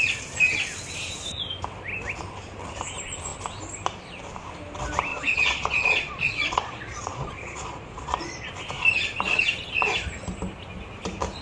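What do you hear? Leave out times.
Small birds chirping and twittering in repeated short bursts of quick high notes, with a few brief falling whistles between them.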